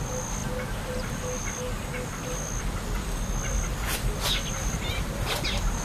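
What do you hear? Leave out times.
Tropical forest ambience.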